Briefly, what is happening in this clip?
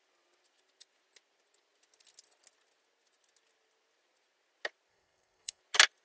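Wooden beehive box parts and a holder strip being handled on a workbench.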